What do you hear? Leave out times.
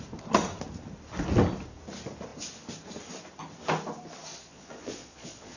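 Wooden church doors being pushed open and handled: a run of sharp clicks and knocks.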